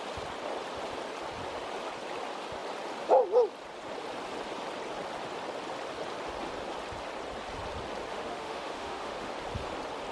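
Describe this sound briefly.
Fast, shallow river rushing steadily over a rocky bed, with occasional low buffets of wind on the microphone.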